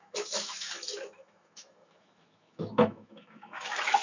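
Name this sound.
water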